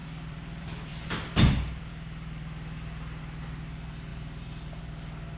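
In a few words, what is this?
thud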